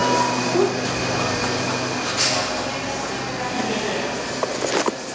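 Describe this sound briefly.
ThyssenKrupp Synergy hydraulic elevator in motion, heard from inside the cab.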